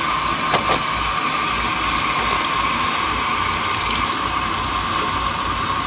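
Flushing water pouring out of a 1934 Ford radiator's bottom outlet pipe and splashing steadily into a puddle on gravel, with a couple of small clicks about a second in.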